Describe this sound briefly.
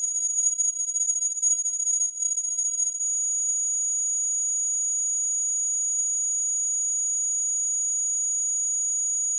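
A pure 6764 Hz sine-wave test tone: a single high-pitched steady whistle with no change in pitch or level.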